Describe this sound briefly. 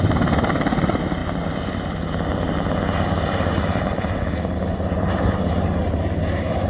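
US Coast Guard MH-60 Jayhawk helicopter taking off.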